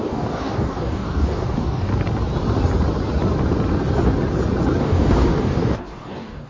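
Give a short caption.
Wind buffeting the microphone and the rush of water against the hull of a small fishing boat running across calm sea.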